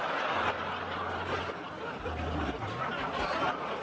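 Studio audience laughing, a dense, steady wash of laughter.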